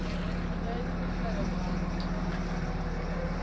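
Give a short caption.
City bus engine running, heard from inside the passenger cabin.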